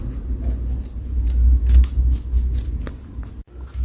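Scissors snipping through paper, an irregular run of short, quick cuts trimming around a small paper cut-out.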